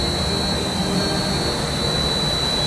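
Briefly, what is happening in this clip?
Acer Dynamic series oil country lathe running with its spindle under power, a steady mechanical run with a thin high whine from the headstock.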